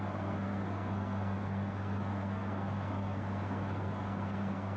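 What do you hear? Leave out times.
Steady aircraft cockpit drone in cruise: a low, even hum with a broad rushing noise over it, unchanging throughout.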